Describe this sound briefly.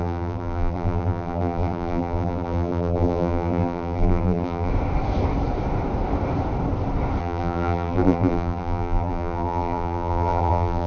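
Keikyu Line electric train running at speed, heard from inside a passenger car: a steady rumble of wheels on rail.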